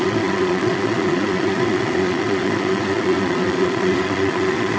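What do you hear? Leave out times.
Steady hum of a running fan motor, with a constant whir and a few fixed tones.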